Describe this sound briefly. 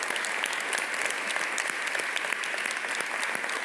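Congregation applauding: a roomful of hands clapping steadily.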